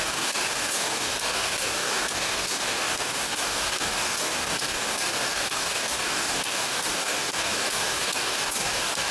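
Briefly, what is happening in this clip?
Sperm whale's regular echolocation clicks picked up by a deep-sea hydrophone.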